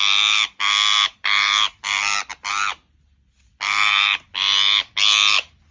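Rose-ringed (ring-necked) parakeet screeching in alarm: a run of harsh, loud half-second squawks, six in quick succession, a pause of about a second, then three more. The bird is frightened and not tame.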